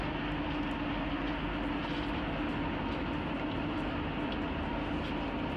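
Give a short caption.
Steady road and engine noise inside a diesel Mercedes motorhome driving at highway speed: an even drone with a low steady hum and a few faint ticks.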